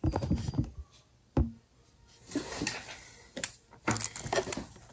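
Small plastic parts clicking and knocking as a toy monster truck's windshield piece is handled and pressed onto its chassis. A sharp knock comes about one and a half seconds in, followed by lighter scattered clicks and rustles.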